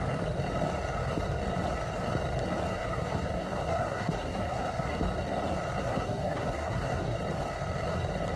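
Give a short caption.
Hand-turned stone quern grinding grain: a steady rough rumble of the upper millstone turning on the lower one.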